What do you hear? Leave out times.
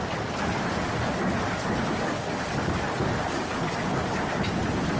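Hail and heavy rain pelting down on a lawn: a dense, steady hiss and clatter that keeps up without a break.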